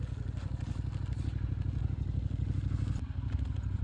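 Motorcycle engine idling: a low, steady rumble.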